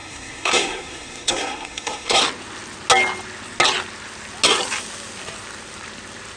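Metal spatula scraping and knocking against a wok six times, a little under a second apart, as chili peppers in sauce are stir-fried over a faint steady sizzle.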